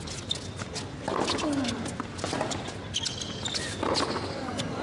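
Tennis ball bounced a few times on the hard court before a serve, then the racket striking the serve about four seconds in, over a low stadium crowd murmur.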